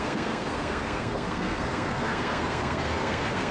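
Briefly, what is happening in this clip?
Sea surf washing and breaking against the boulders of a rock jetty, a steady rushing wash, with wind on the microphone.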